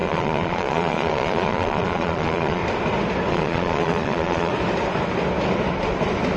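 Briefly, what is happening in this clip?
Container freight train hauled by two electric locomotives passing close by: a steady, loud rumble and clatter of wagon wheels on the rails.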